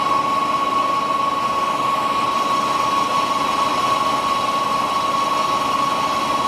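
WMW DLZ 630 centre lathe running, a steady mechanical noise with a constant high whine.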